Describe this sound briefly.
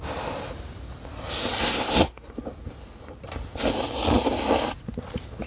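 A person blowing on and slurping hot instant cup noodles: four breathy bursts of air.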